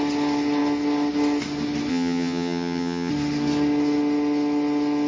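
Soybean grinding mill running with a loud, steady pitched hum while the last soybeans feed down from its hopper, with light ticking of beans during the first couple of seconds. A lower tone joins the hum a little over a second in.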